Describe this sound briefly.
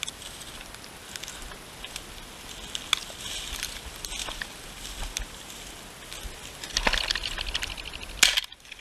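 Brushing and crackling of frosted tall grass as a person walks through it, with scattered small ticks and three sharp knocks.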